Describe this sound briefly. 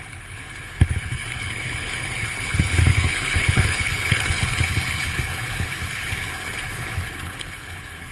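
Wind rushing over a GoPro's microphone during a parachute descent under canopy.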